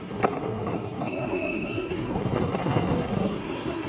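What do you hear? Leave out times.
Wind buffeting the microphone.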